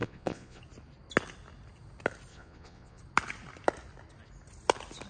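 Pickleball paddles hitting a plastic pickleball back and forth in a doubles rally: seven sharp pops, spaced half a second to a second apart.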